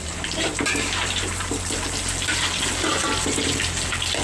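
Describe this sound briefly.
Tempe frying in oil in a wok, a steady sizzle, with a metal spatula clinking and scraping against the wok as the pieces are turned.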